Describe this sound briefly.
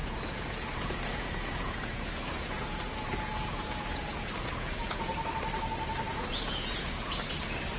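Bornean rainforest ambience: a steady high drone of cicadas and crickets.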